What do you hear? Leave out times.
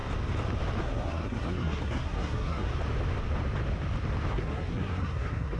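Honda ST1300 Pan-European touring motorcycle cruising at a steady road speed: an even low engine drone under wind rush and tyre noise on the bike-mounted camera, holding level throughout.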